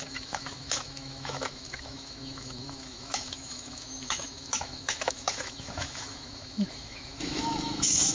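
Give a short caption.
Rural outdoor ambience: a steady high insect drone, typical of crickets, with scattered sharp snaps and clicks.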